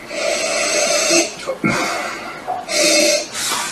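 A man sniffing whisky from a Glencairn glass held at his nose, about four soft breaths in and out through nose and open mouth.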